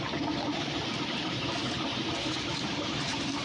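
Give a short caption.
Shallow water trickling through a rock channel, with a few small splashes and clicks as a hand gropes about in it.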